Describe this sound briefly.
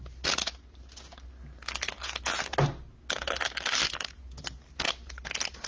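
Plastic wrappers of trading-card packs crinkling and rustling as the packs are handled, with a few short sharp clicks.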